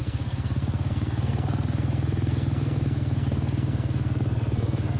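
Motorbike engine running steadily as the bike rides along, an even rapid pulse that holds the same pitch throughout.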